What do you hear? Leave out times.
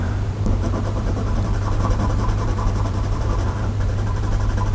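Coloured pencil scratching on drawing paper in small shading strokes, over a steady low hum.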